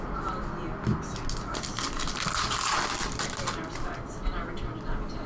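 Trading cards being handled and shuffled by hand, an irregular rustling and crinkling with small clicks, busiest about halfway through.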